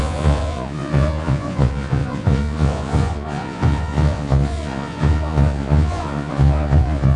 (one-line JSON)
{"title": "All. du 8 Mai, Dunkerque, France - Mardyck - Carnaval de Dunkerque", "date": "2020-02-15 14:30:00", "description": "Dans le cadre du Carnaval de Dunkerque - Bourg de Mardyck (Département du Nord)\nBande (défilée) de Mardyck", "latitude": "51.02", "longitude": "2.25", "altitude": "4", "timezone": "Europe/Paris"}